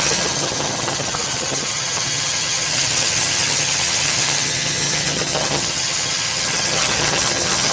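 Lexus SC300's 2JZ-GE inline-six engine idling steadily while it warms up, heard up close in the open engine bay.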